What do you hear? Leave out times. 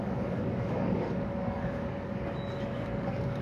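E2 series Shinkansen train running, heard from inside the passenger cabin: a steady rumble of running noise with a constant whine held on one pitch.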